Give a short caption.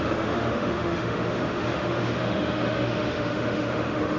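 John Deere 5310 tractor's three-cylinder diesel engine running steadily as it pulls a loaded PTO trolley, a constant low drone.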